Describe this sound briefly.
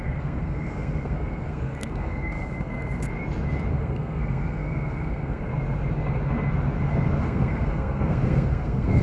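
Passenger train running at speed, heard from inside the carriage: a steady low rumble with a thin steady high whine and occasional faint clicks.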